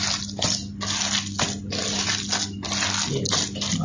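Bare hands squeezing and mixing grated gourd with gram flour and spices in a plastic bowl for pakoras: a quick, irregular run of crunchy squishes. A steady low hum runs underneath.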